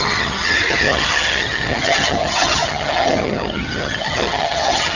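Electric RC rally cars running on a dirt track, their motors whining steadily, with a sharp click about a second in.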